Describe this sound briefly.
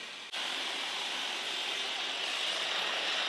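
Muttus M12X leafless hair dryer blowing steadily, a high-pitched rushing hiss, as hair is dried over a round brush. The level jumps abruptly a few times.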